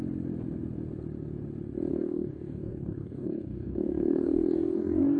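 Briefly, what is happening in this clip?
Enduro dirt bike engine, heard from the rider's own bike, revving up and down as it climbs a rough dirt trail.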